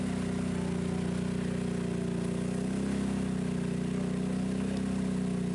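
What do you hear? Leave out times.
ATV engine held at high revs with its wheels spinning while the quad is stuck in deep mud.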